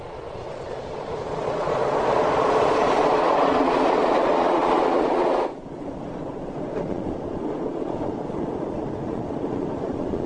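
Electric regional train passing along the track, its wheel-and-rail running noise swelling to a loud rush. About five seconds in it switches abruptly to the quieter, steady running noise heard inside a passenger coach of the moving train.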